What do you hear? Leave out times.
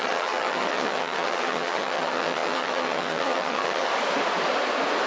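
Pitkäkoski rapids on the Vantaa River, water rushing over the rapids in a steady, even roar.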